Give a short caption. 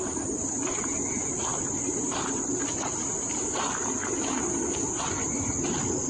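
Steady high-pitched insect chorus.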